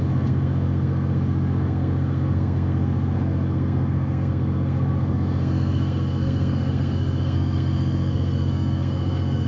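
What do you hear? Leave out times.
Fishing boat's engine running with a steady deep hum.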